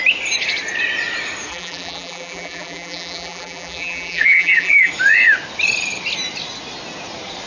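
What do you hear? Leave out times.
Songbirds singing.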